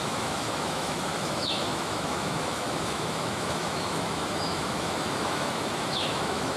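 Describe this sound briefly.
Steady insect buzzing.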